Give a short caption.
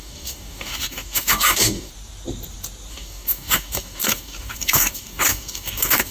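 Hands working glossy slime: soft, irregular sticky clicks and crackles as it is pressed, peeled and pulled.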